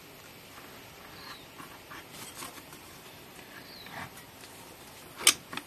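A few light clicks and knocks, the sharpest about five and a half seconds in, as the plastic air-cleaner housing is worked into place on the carburettor and breather hoses are pushed on beneath it.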